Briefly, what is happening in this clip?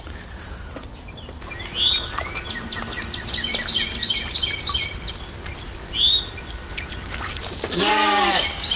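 A run of farm-animal sounds.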